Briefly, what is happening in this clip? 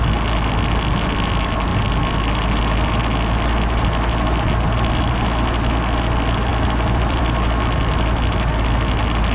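Motorcycle running steadily while under way: a loud, even engine and road noise with a deep low rumble.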